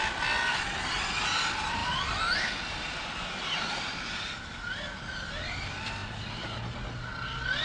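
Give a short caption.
Electric radio-controlled cars' motors whining as they accelerate: repeated rising whines, several overlapping, with each burst of throttle.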